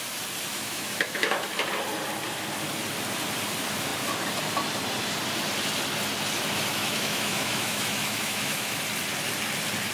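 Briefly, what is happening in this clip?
Mushrooms sizzling in a stainless steel sauté pan over a gas burner.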